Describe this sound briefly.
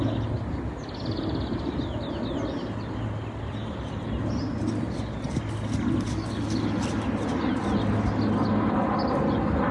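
Small birds chirping in short, repeated trills over a patchy low rumble.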